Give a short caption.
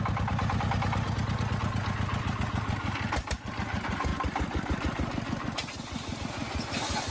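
Single-cylinder diesel engine of a công nông farm truck chugging in a fast, even beat as the truck drives through deep mud.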